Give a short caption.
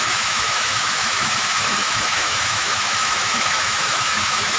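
Steady hissing background noise with a thin, even, high-pitched tone running through it and no clear events.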